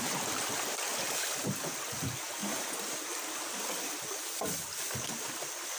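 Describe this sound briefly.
Water splashing and lapping around a small wooden fishing boat, with scattered knocks and rustling as a gill net is paid out over the side.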